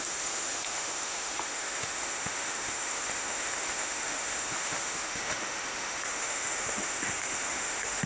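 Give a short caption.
Steady high-pitched drone of jungle insects over a constant rushing hiss.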